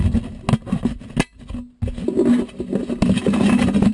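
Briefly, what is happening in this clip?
Handling noise on a GoPro Hero2's clear plastic waterproof housing, picked up by the camera inside it: dense clicks, knocks and rubbing as hands close the housing and move the camera.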